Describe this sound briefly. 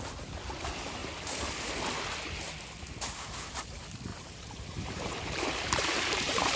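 Sea waves breaking and washing up a sand-and-pebble shore, swelling and ebbing several times, with wind buffeting the microphone.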